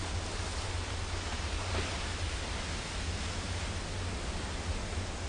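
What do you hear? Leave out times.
Sea waves washing and wind blowing.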